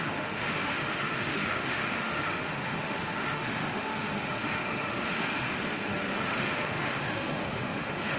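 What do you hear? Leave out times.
Heavy workshop machinery running steadily: a dense mechanical noise with faint high whining tones that holds at much the same level throughout.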